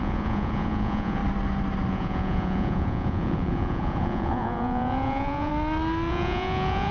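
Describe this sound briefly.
Kawasaki Ninja H2's supercharged inline-four pulling hard at highway speed.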